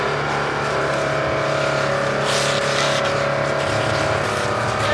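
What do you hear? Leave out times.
Fire engine's motor running steadily at raised speed, as when driving its pump to feed hose lines.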